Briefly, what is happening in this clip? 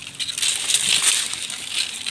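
Dry grass stalks and leaf litter rustling and crackling in irregular spurts as the brush is pushed aside by hand.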